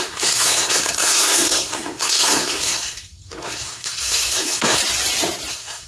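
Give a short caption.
Crinkling and rustling of a perfume gift box being unwrapped and opened by hand: irregular crackles of wrapping and cardboard, with scattered sharp clicks and taps as the box is handled.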